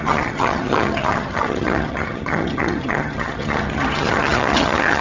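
Audience applauding, at first as a run of separate claps, then thickening into fuller, slightly louder applause from about three and a half seconds in.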